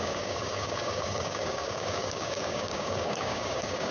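Thick prawn masala simmering in a clay pot: a steady low bubbling with a few faint pops, the clearest a little after three seconds in.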